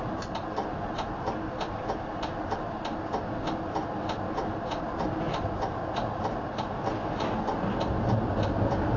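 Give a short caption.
EGT6 electric tram running on its track, heard from the driver's cab.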